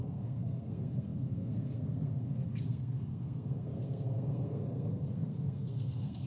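Looped birdsong recording, with birds chirping and trilling at intervals over a steady low background noise. It is the track that replaces the house sound when the live feed's audio is cut.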